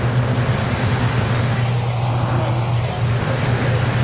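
Transit bus engine running close by as the bus moves slowly past, a steady low drone.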